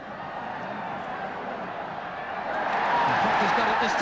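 A large cricket crowd cheering, the noise swelling steadily to its loudest near the end as the winning hit of the match is celebrated.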